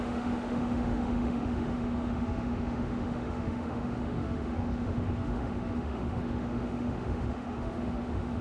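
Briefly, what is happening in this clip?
Electric fan running on a homemade TRIAC phase-control speed controller: a rush of air from the blades over a steady motor hum.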